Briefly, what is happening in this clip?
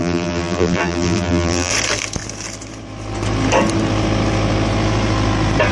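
Excavator-mounted hydraulic log splitters forcing logs apart, with wood cracking and splintering over the steady hum of the machines' engines.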